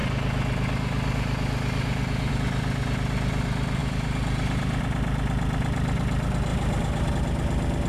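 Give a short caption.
Komatsu WA20-2E wheel loader's small three-cylinder diesel (1,200 cc, 22 ps) idling steadily, heard from inside the cab.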